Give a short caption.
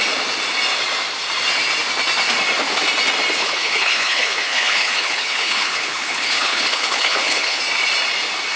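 A train passing close on the rails, its wheels clattering with many overlapping squeals.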